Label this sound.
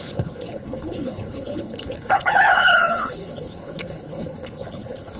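rooster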